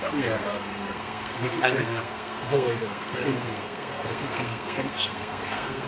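Stepper motors of a Vector 3 3D printer buzzing in short tones that glide up and down in pitch as the axes move back and forth during a print, over a steady low hum.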